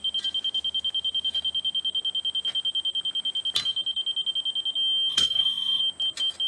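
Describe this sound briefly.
Laser level receiver on a grade rod sending out rapid high-pitched beeps while the screed pipe is set.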